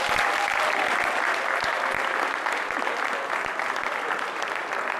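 Audience applauding: many hands clapping together, loudest at first and easing off slightly.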